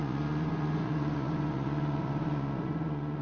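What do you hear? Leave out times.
Boat's Detroit Diesel engine running steadily under way, a constant low drone.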